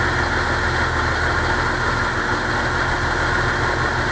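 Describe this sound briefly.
A river ferry's engine running steadily under way, an even low hum.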